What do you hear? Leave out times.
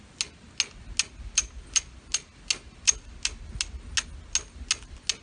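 Flint and steel striking.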